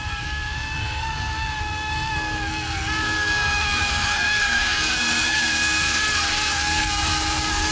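F09-S electric RC scale helicopter in flight: a steady whine from its motor and rotors with a few higher overtones, wavering slightly in pitch. It grows louder, with more rushing noise, about four and a half to six and a half seconds in as it comes closer.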